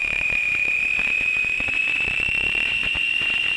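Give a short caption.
Lama coaxial RC helicopter in flight, heard through its onboard microphone: a loud, steady high-pitched motor whine that drifts slightly up and down in pitch, over a constant rushing hiss.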